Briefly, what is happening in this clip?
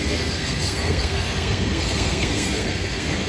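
Hopper cars of a Florida East Coast Railway rock train rolling past: a steady rumble of steel wheels on rail, with occasional clicks of wheels over rail joints and faint intermittent wheel squeal.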